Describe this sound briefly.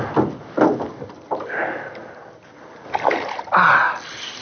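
A hooked peacock bass thrashing and splashing at the surface beside an aluminium boat.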